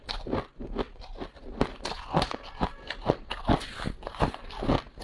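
Close, crisp crunching of powdery freezer frost, irregular sharp crunches about three a second.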